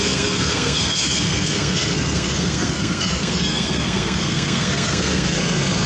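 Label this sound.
outdoor ambience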